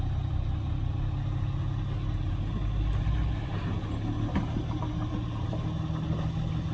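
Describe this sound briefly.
Heavy diesel engines of a dump truck and bulldozer running under work, the engine note shifting now and then, with a few short metallic knocks.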